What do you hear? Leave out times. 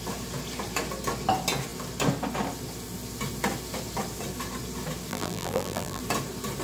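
Seasoning sizzling in hot oil in an aluminium pot, sautéed as it is stirred, with a metal spoon scraping and clicking against the pot many times.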